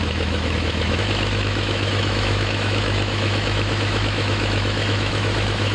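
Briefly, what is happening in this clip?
De Havilland Dragon Rapide's two six-cylinder inverted inline piston engines running steadily at idle, propellers turning.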